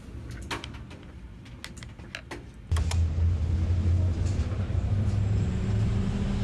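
Steady low rumble and hum of a running vehicle heard from inside the passenger cabin, starting abruptly about two and a half seconds in. Before it, a few light clicks and taps over a quiet background.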